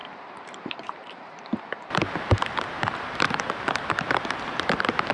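Rain pattering, a crackle of many small drops that turns louder and denser about one and a half seconds in.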